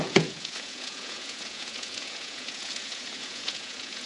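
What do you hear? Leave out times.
Cheese sizzling steadily on the hot plates of two Dash mini waffle makers as chaffles cook.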